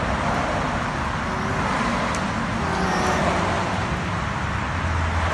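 Steady outdoor background noise: an even hiss over a low rumble, with no distinct events. The low rumble swells slightly near the end.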